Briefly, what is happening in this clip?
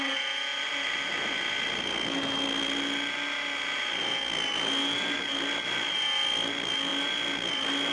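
T-Rex 800 RC helicopter in flight, heard up close from a camera mounted on it: a steady high whine from its motor and rotor drivetrain that dips slightly now and then as the pilot works the controls.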